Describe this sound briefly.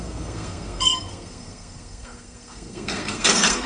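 Schindler 500A traction elevator cars in service.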